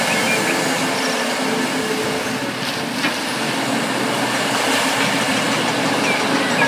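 Large diesel mining machinery running steadily: a hydraulic mining shovel working as it loads a haul truck, a dense even rumble with a faint steady hum.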